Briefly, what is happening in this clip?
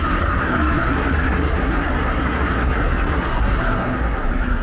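Road traffic on a busy city street.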